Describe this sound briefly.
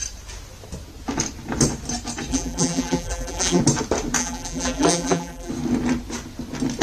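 Irregular clicks, knocks and clinks of a monitor mounting bracket's arms and small screws being handled and fitted against the back of a monitor.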